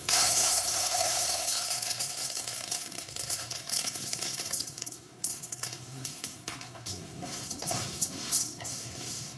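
Dry popcorn kernels poured into an oiled wok: a loud rattling pour that starts suddenly about half a second in and lasts a few seconds. Then the kernels click and scrape against the pan as they are stirred with a silicone spatula.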